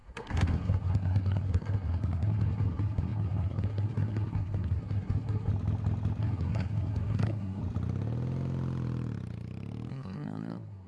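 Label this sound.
motorcycle engine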